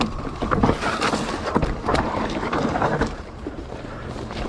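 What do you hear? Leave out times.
Mountain bike riding down a rocky trail, its tyres rolling over stones, with many small knocks and rattles.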